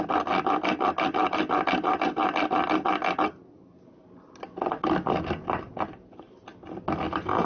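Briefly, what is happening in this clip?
Coarse-toothed saw edge of a flat metal survival multi-tool card, pulled back and forth on wire handles, rasping into a wooden board in quick strokes. The sawing comes in three runs.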